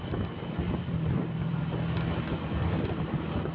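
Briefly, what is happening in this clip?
Motorcycle engine running while riding through heavy city traffic, its pitch shifting a few times as the rider eases off and speeds up again, with the noise of buses and cars alongside.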